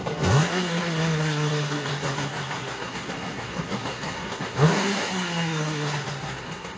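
Kawasaki JS550SX jet ski's two-stroke twin with a Coffman's half-pipe exhaust, running after a fresh start and revved twice, each rev rising quickly and then falling slowly back toward idle.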